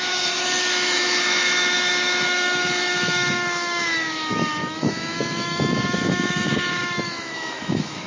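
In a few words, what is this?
model helicopter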